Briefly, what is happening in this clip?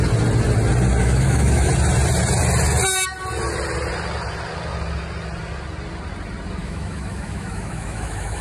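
Several vintage tractor engines running at low speed as old tractors, a Fendt first among them, drive slowly past one after another, with a low, steady chugging.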